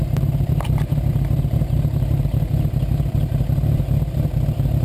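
Campagna T-Rex three-wheeler's motorcycle engine running steadily at low revs, a loud, rough, even idle with no revving.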